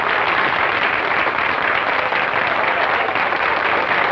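A theatre audience applauding, dense and steady.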